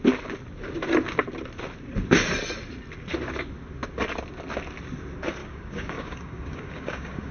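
Footsteps crunching on crusted, icy snow: irregular crackling crunches, the loudest about two and a half seconds in.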